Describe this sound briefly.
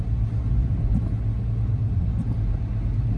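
Car driving on a wet road, heard from inside the cabin: a steady low rumble of engine and road noise.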